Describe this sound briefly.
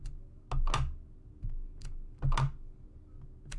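A clear acrylic stamp block with a photopolymer stamp knocking against a Stampin' Pad ink pad and paper while the stamp is inked.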